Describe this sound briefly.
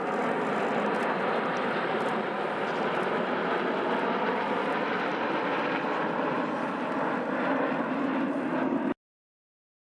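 Jet engine noise from a six-ship formation of Kawasaki T-4 jet trainers of the Blue Impulse team.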